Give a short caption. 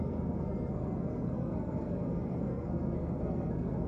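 Car engine idling with a steady low hum, heard from inside the cabin while the car stands still.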